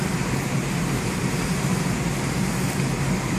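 Steady low hum with an even hiss, unchanging throughout: background room noise, with no distinct sounds of handling the fabric.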